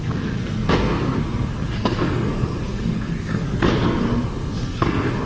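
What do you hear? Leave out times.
Tennis ball struck back and forth in a rally.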